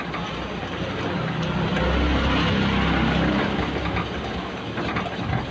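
A motor vehicle passing by, its engine and road noise swelling to a peak about two and a half seconds in and then fading away. A few light knocks near the end.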